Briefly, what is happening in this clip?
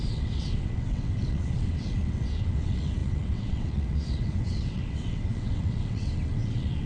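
Outdoor ambience: birds chirping over and over, with a thin, steady high tone and a low, steady rumble underneath.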